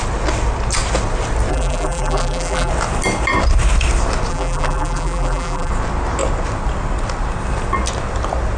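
Close-up eating sounds: a person chewing, with scattered light clicks of a wooden spoon against a plate and a louder cluster of clicks about three and a half seconds in.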